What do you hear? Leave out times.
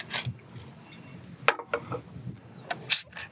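A plastic bottle of sour mix being handled and set down on a wooden slatted table next to a glass of ice: a few sharp clicks and knocks.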